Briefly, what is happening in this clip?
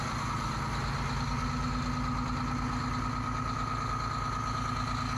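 Truck diesel engine running steadily.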